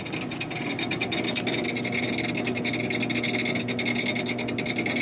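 Rooftop package air-conditioning unit running with a weird noise: a steady hum under a fast, continuous rattling and scraping. The technician puts it down to the condenser fan motor, and the condenser fan blade turned out to be broken at its hub, with the shaft and hub spinning inside the blade.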